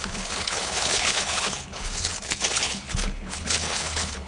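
Plastic wrapping crinkling and tearing as a sealed box or pack of baseball cards is opened.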